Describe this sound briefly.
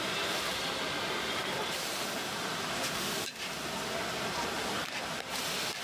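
Pad thai noodles stir-frying in a pan at a street stall: a steady sizzle.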